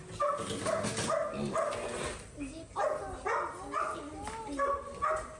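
Piglets in plastic crates squealing, a run of short, repeated calls about two a second that rise and fall in pitch.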